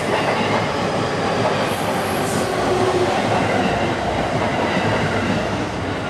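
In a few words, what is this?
electric train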